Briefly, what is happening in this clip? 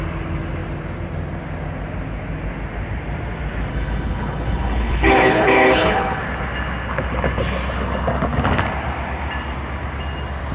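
Union Pacific EMD SD70ACe diesel locomotives pulling out with a loaded rock train.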